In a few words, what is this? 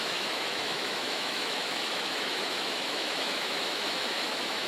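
river rapids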